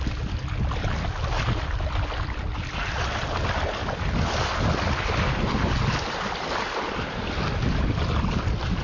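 Wind buffeting the microphone: a rushing noise with a heavy low rumble that wavers in strength.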